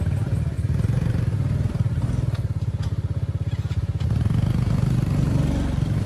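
Motorcycle engine running steadily while being ridden, with some clatter and knocks. The engine gets louder about four seconds in.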